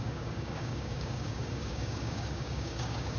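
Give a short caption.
Commercial gas-and-charcoal grill running: a steady low rushing noise of burners and ventilation.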